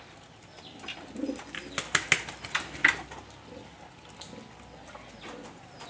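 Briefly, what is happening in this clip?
Domestic pigeons cooing softly.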